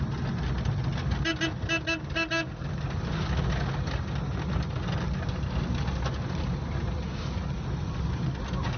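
Steady low engine and road rumble heard inside a moving vehicle's cabin. About a second in, a quick run of about six short horn toots.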